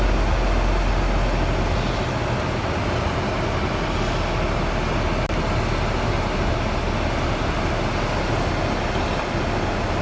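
Parked car running, heard from inside the cabin: a steady hum with a deep rumble that eases about two seconds in.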